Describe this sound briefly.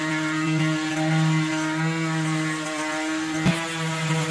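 Small DC motor of a homemade flexible-shaft rotary tool running steadily with a humming whine.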